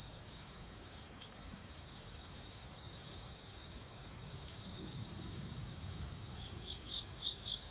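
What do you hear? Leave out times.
A steady, high-pitched chorus of night insects trilling without a break, with scattered sharp crackles and pops from a wood campfire.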